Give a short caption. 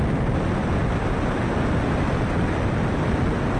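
Wind and engine noise on board an open Caterham 7 driven on track: a steady rush of wind over the mounted camera's microphone with the engine underneath.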